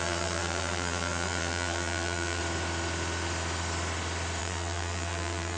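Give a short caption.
Cook's AC-3667T band sawmill running with a steady mechanical hum.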